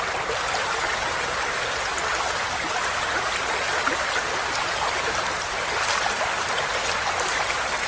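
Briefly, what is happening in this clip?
Shallow river running steadily over stones and through a riffle, an even rushing of water.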